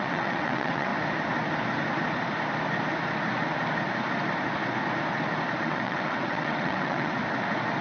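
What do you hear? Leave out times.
Heavy diesel engine running steadily at idle, with a steady high whine over the engine noise.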